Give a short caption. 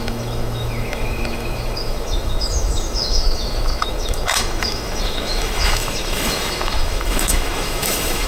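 Outdoor woodland ambience.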